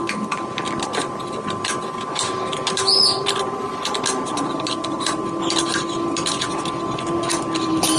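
Handheld craft scissors snipping through a paper circle: a string of short, irregular snips, louder near the end.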